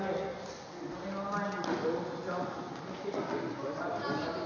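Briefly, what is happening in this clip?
People talking, the words indistinct, in short stretches throughout.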